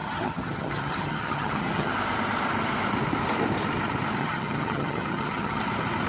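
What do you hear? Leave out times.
John Deere 3420 tractor's diesel engine running steadily while the tractor is driven about.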